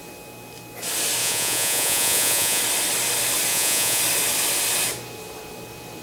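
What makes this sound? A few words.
water tap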